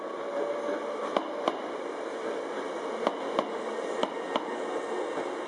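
Hankyu electric train rolling slowly past a platform: steady running noise with a faint motor whine. From about one and a half seconds in, the wheels clack over a rail joint in quick pairs, one pair every second or so, as each bogie's two axles cross it.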